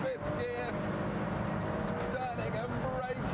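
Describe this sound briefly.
Ferrari Enzo's 6-litre V12 at hard throttle on a race track, its note climbing in pitch through each gear and broken by several quick gear changes.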